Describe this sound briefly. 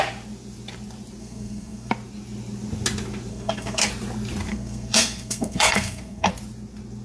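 Soda water poured from a can into rice-flour batter, the carbonation fizzing and crackling in the bowl. Several sharp clicks and knocks.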